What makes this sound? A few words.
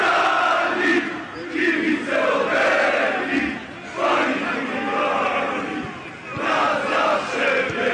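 crowd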